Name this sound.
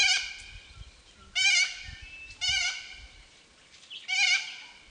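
goat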